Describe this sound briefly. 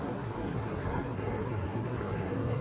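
Outdoor riverside city ambience: a steady wash of engine and traffic noise.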